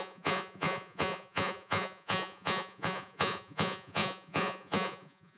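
Rubber mallet striking a deep-well socket in an even series of about fourteen light taps, roughly three a second, stopping about four and a half seconds in. The taps drive the drive shaft retainer down to seat it on the outboard's drive shaft.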